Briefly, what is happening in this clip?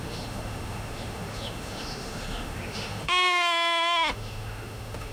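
Small birds chirping continually in quick short notes.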